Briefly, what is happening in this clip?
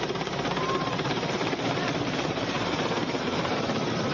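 Military helicopter flying low overhead, its rotor and turbine noise loud and steady.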